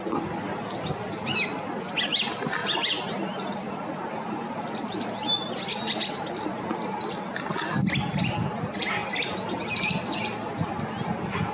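Small songbirds chirping and twittering: a steady stream of short, high notes, with a single sharp click about eight seconds in.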